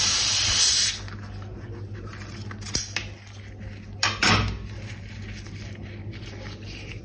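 A loud spraying hiss of escaping pressurised gas, lasting about a second and a half, followed by a few sharp clicks and knocks around the middle.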